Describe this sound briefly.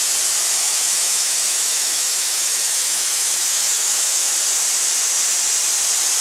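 Aerogommage nozzle blasting air and fine abrasive onto a wooden cabinet door, a steady, even hiss that strips the old finish from the wood.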